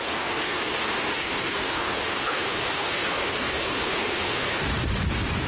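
Heavy rain pouring steadily in a windstorm, a dense hiss, with gusts of wind buffeting the microphone in low rumbles about four and a half seconds in.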